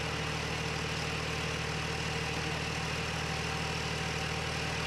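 Nissan TD27 turbo 2.7-litre four-cylinder diesel engine idling steadily.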